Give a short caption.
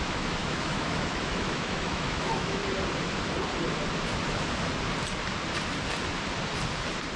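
Steady, even outdoor background hiss with no clear source, broken by a few faint clicks.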